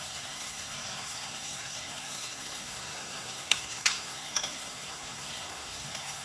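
Chicken curry paste frying in hot oil in a non-stick wok, a steady sizzle. About three and a half seconds in come three sharp clinks of a spoon against the bowl.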